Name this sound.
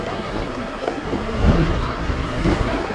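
ocean waves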